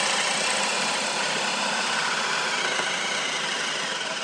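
Kobalt cordless drill in drill mode on speed 2, running steadily under load as a spade bit bores into a thick wooden beam.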